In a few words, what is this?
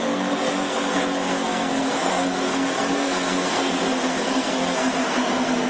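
tractor engine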